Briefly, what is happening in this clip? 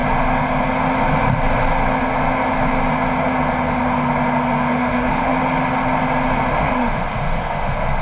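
Four-wheel-drive vehicle driving along a sandy outback track, its engine running under a steady rush of wind and tyre noise on the outside-mounted camera.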